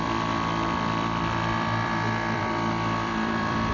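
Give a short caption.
Motorboat engine running at a steady speed, an even drone over a constant rushing noise.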